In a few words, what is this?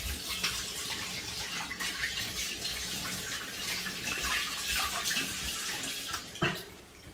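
water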